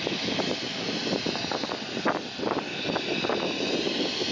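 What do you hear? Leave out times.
UH-60 Black Hawk helicopter running on the ground: its twin turboshaft engines give a steady high whine over a constant loud rush from the turning rotor. Irregular gusts buffet the microphone throughout.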